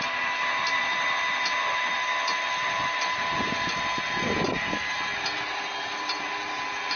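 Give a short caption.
Small electric motor running with a steady whine.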